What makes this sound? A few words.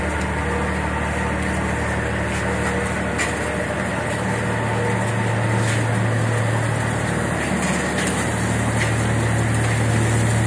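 boat engine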